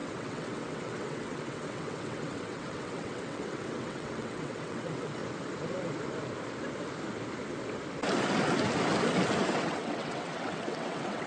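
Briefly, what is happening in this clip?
Shallow river rushing over rocks, a steady rush of flowing water.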